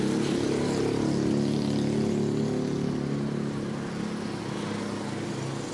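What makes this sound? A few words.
engine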